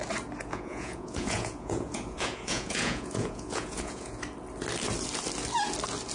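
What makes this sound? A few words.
plastic wrap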